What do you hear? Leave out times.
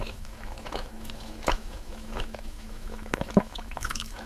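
A person chewing and biting into a mini pizza, close-miked: crunchy bites of crust and many small wet mouth clicks.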